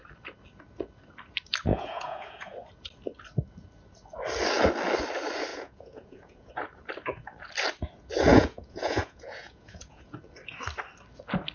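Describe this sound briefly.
A person slurping instant ramen noodles in several long, noisy draws.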